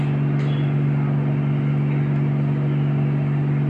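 A steady machine hum with a hiss under it, unchanging in level, and a few faint clicks near the start.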